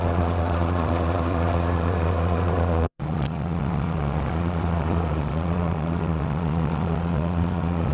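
Steady low drone of a vessel's engine. The sound drops out briefly about three seconds in and the drone resumes at a somewhat higher pitch.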